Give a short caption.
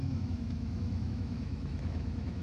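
Alexander Dennis Enviro400 double-decker bus heard from inside the lower deck while on the move. The engine hums steadily with a few clicks and rattles.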